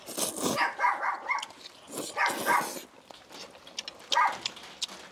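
A person slurping long stir-fried rice noodles off chopsticks: several wet slurps and sucks in quick succession, a few with a squeaky pitched edge.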